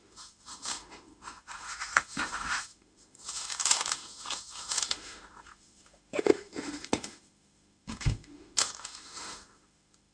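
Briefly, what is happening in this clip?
A fan brush and hands working over paper to spatter gold paint.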